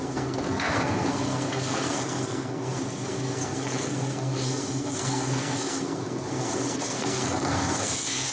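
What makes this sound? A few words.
skis on snow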